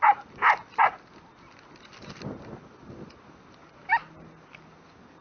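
A husky barking in short, sharp calls: four quick barks in the first second, then one more about four seconds in. The dog is excited about a game of ball.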